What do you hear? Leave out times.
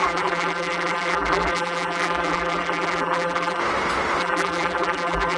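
DD51 diesel locomotive idling close by: a loud, steady engine drone with several held tones.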